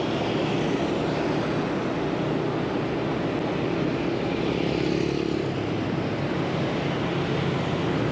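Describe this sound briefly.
Steady road noise of riding through city traffic on a motorbike: scooter and car engines running, with tyre and wind noise.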